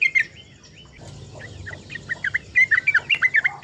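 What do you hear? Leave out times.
Yellow-vented bulbul (trucukan) singing.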